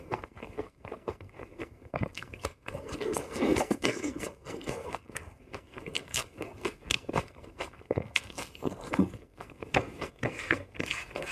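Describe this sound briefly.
Close-miked chewing of hand-eaten rice and fried pork sausage: irregular wet mouth clicks and crunches.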